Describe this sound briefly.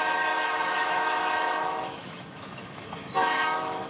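Air horn of an EMD SD40-2 diesel locomotive sounding the grade-crossing signal.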